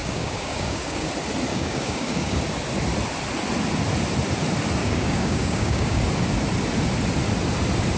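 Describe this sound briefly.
Wind rushing over the microphone of a moving motorbike.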